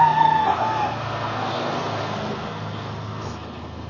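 A rooster crows once, a wavering call lasting about a second near the start, over a steady low engine hum that continues after it.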